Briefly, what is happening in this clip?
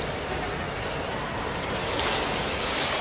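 Film soundtrack of an outdoor field scene: a steady hissing, rustling countryside ambience.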